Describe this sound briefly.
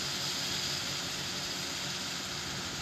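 John Deere Hydrostatic combine running steadily at unloading speed, its engine and unloading auger going together with the hiss of shelled corn pouring into a grain truck.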